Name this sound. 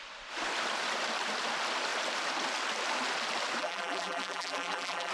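running water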